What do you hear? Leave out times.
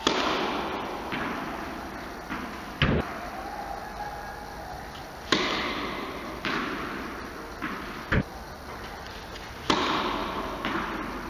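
Tennis kick serves struck in a reverberant indoor tennis hall.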